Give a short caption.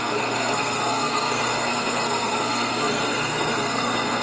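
Drill press running steadily as its bit bores holes through a forged steel knife blank.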